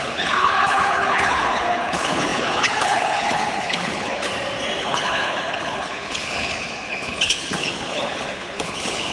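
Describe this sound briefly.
Badminton rallies in a large hall: sharp cracks of rackets hitting shuttlecocks again and again, with shoes squeaking and scuffing on the court floor and players' voices, all echoing in the hall.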